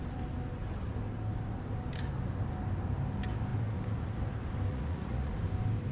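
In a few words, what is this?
machinery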